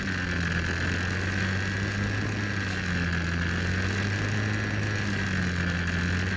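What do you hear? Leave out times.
Hobbyzone Champ RC plane's small electric motor and propeller whining steadily, heard from a camera on the plane, over a steady hiss.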